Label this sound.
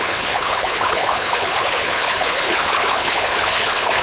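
stream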